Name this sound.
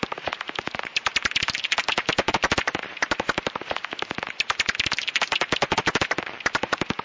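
bat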